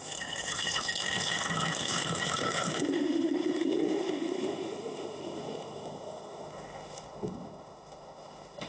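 Birch beer running from the spigot of a stainless steel pot into a green glass swing-top bottle: a loud splashing pour for about three seconds, then a lower, duller sound as the bottle fills, fading away toward the end.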